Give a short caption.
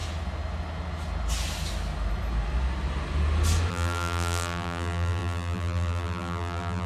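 Street traffic: a steady low rumble of passing vehicles.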